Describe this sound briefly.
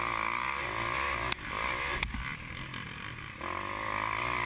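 Racing ATV engine revving up and easing off again and again as the quad is ridden hard over rough trail, heard from a helmet-mounted camera.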